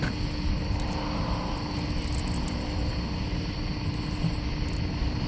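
Crickets chirring steadily in a thin high trill over a constant low rumble and hum.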